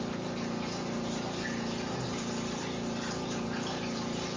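A steady low background hum that pulses about twice a second, over a faint hiss, with a few faint ticks: room tone.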